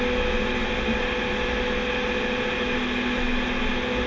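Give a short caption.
Diesel engine and hydraulics of a Mastenbroek 35/20 tracked V-plow running steadily under load while it plows in drainage pipe, with a whine that comes and goes in the first part.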